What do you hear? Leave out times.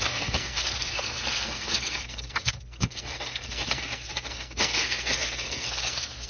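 Tissue paper rustling and crinkling as it is folded and pressed around small items, with a few sharp taps.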